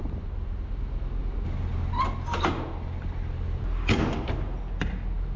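Rear door and locking-bar gear of a Chereau refrigerated trailer being shut and latched: a few separate metal clanks and clicks, the loudest knock about three and a half seconds in, over a steady low hum.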